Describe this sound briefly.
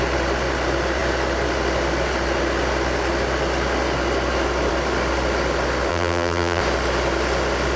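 Engine of an Al-Jon Model 400 logger/baler idling, a steady low hum that does not change.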